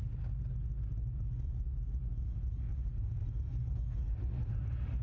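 Steady, loud low rumble while riding in a Miyajima Ropeway gondola.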